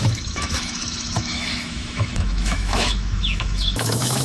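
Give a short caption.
Heavy 1/0 battery cables being handled and pushed into place by hand, with irregular rustling, clicks and knocks of cable and hands against the boat's hull and fittings.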